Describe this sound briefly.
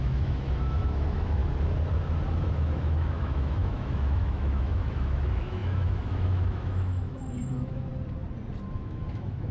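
Busy city street ambience: steady traffic noise with people's voices in the background and a heavy low rumble.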